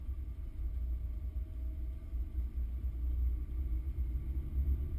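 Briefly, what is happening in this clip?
Car engine and road noise at a steady cruising speed, heard from inside the cabin: a deep, even rumble that barely changes.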